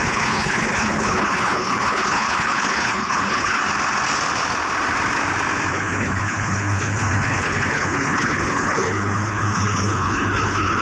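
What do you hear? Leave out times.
Heavy diesel engines running steadily: a Cat 320D hydraulic excavator working and dump trucks running.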